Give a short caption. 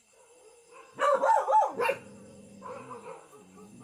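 Mixed-breed village dogs barking in repeated short bouts of several barks each.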